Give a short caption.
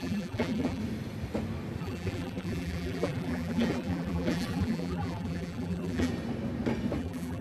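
Passenger train's LHB coaches rolling past on arrival, wheels clicking over rail joints under a steady rumble.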